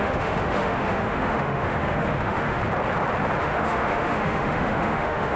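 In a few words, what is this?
wind noise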